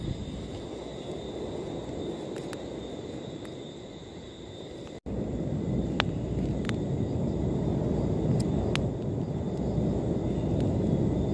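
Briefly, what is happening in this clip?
Wood campfire burning, with a few sharp crackling pops over a steady low rushing noise.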